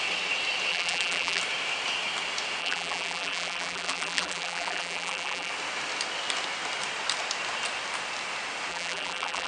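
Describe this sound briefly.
Model train running on the track: a steady whine from the diesel locomotive's motor and gearing.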